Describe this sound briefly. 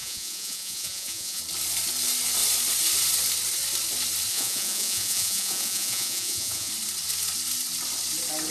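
Mustard seeds and cumin sizzling in hot oil in a steel kadai.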